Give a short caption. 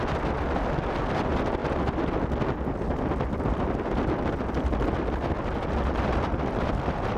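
Steady wind buffeting the microphone, with a low rumble underneath.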